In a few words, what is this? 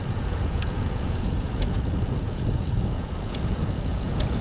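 bicycle wind noise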